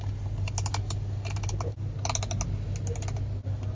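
Steering-wheel volume roller of a Li Xiang One clicking through its detents as it is scrolled, in four quick runs of ticks over a steady low hum.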